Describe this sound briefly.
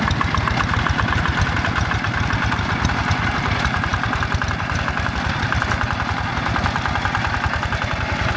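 Yanmar single-cylinder diesel engine of a Quick G1000 two-wheel hand tractor running steadily under load as its cage wheels churn through paddy mud.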